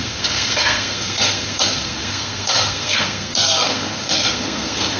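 Metal slotted spatula scraping and stirring diced pork in a wok, about seven strokes, over a steady sizzle of the pork frying in oil as it browns.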